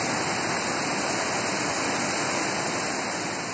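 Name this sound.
waterfall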